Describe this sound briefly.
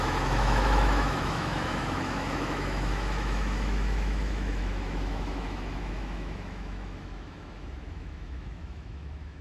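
Diesel route bus engine idling, with a few sharp clicks and a brief high beep.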